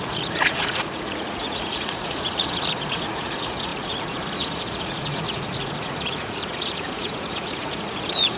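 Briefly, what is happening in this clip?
Many birds calling in a wetland: short, high chirps and twitters scattered throughout, over a faint steady background hiss.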